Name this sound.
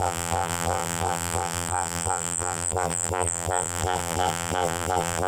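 dog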